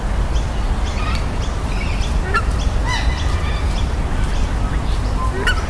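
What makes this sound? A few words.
bird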